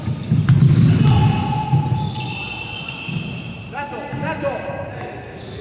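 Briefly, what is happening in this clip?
A basketball dribbled and bouncing on a hardwood court in an echoing gym, with players' voices calling out over the play.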